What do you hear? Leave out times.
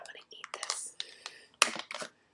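Plastic clamshell packs of Scentsy wax bars being handled.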